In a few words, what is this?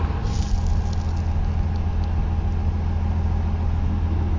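engine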